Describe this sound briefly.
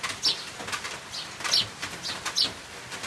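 Sparrows chirping.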